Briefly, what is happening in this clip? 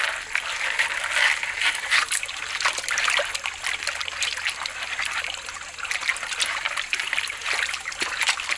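Water sloshing and trickling as a black plastic gold pan is swirled and dipped in a shallow muddy creek, washing sand and gravel out over its riffles, with many small crackles.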